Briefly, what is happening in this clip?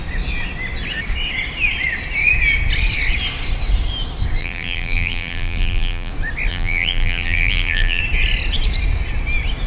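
A dense chorus of small birds chirping and warbling over a low rumble.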